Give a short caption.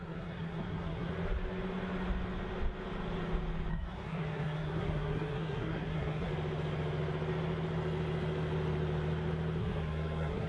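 John Deere 8530 tractor's six-cylinder diesel engine running steadily under heavy load while pulling a seven-furrow plough.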